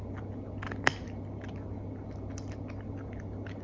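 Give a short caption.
Scottish Fold cat crunching dry food: a run of small crunches and clicks.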